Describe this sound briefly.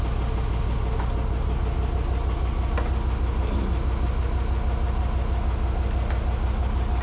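An engine idling steadily with a deep, even throb, with a few light knocks over it.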